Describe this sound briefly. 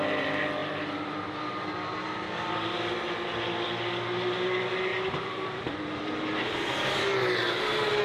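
Porsche 911 GT3 Cup (992) race cars' four-litre flat-six engines running at high revs, the pitch climbing slowly as they accelerate.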